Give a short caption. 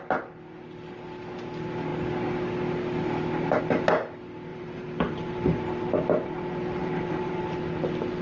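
A wooden spoon knocking and scraping against a batter bowl and metal muffin tin while batter is dropped into the cups: scattered sharp taps.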